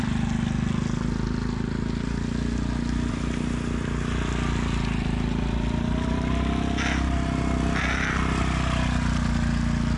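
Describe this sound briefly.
Mini GP motorcycle engine revving up and down as the bike laps tight turns.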